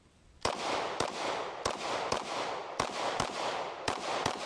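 Glock 26 subcompact 9mm pistol fired rapidly in pairs, starting about half a second in: nine sharp shots, two about half a second apart, then the next pair about a second later, each shot echoing.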